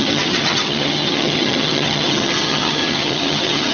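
Table saw motor and blade running steadily at full speed with a high whine, just after spinning up.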